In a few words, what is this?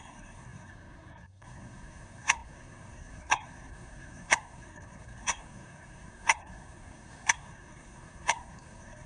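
clock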